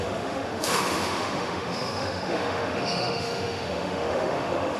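A badminton racket strikes the shuttlecock once, sharply, about a second in, ringing briefly in the hall. Then comes a series of high squeaks from players' shoes on the court floor as the rally ends, with voices and a steady hall hum underneath.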